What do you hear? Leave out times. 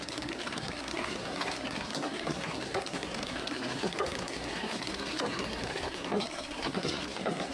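Steady heavy rain falling, with a dense patter of sharp ticks from drops striking a hard surface close by.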